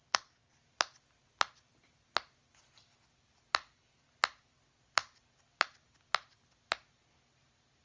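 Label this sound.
pop-it toy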